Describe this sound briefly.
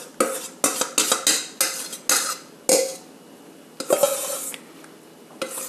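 Metal spoon scraping and clinking against a stainless mesh strainer as blended banana and goat milk is pushed through it into the soap oils: a quick, uneven run of sharp clicks and scrapes.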